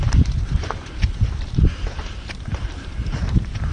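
Footsteps of a person walking on shell-strewn beach sand, an irregular run of soft steps and small clicks over a low steady rumble.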